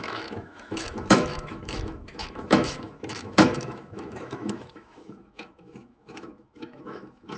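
Ratchet wrench clicking in short strokes while loosening a nut and bolt on a welder's steel base, with three loud metal knocks in the first four seconds, then lighter clicks.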